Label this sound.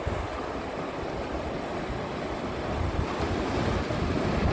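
sea waves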